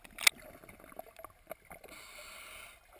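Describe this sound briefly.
Sea water sloshing and splashing at the surface around a camera that dips in and out of the waves, with scattered sharp clicks and pops and several louder splashing surges.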